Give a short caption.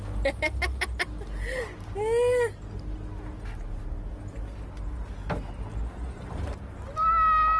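A toddler's high-pitched wordless vocal sounds.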